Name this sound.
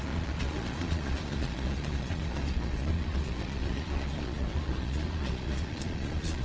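freight train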